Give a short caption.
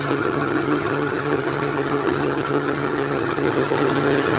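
Drill press driving a hole saw through eighth-inch steel plate, a steady high cutting sound.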